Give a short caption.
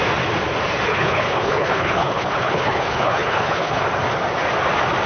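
Container wagons of a long intermodal freight train rolling past at speed: a steady din of steel wheels on rail, with faint clicks over the rail joints.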